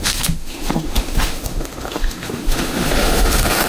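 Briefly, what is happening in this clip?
Dry bamboo leaves and twigs crackling and snapping during a search for bamboo shoots on foot.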